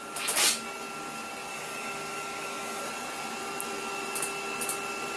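A floppy disk is pushed into the Macintosh SE's floppy drive with a clunk about half a second in, then the drive runs with a steady whirr as it tries to read the 800K disk, with a few faint ticks later on. The read fails: the disk comes up as not a Macintosh disk, a failure the owner puts down to the WarpSE accelerator not respecting the motherboard's timing-critical floppy timings.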